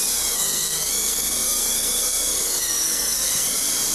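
Electric drill with a 1/4-inch bit boring through sheet-steel roof panel into the cab metal beneath, making rosette-weld holes. A steady high motor whine that sags slightly in pitch twice as the bit bears down.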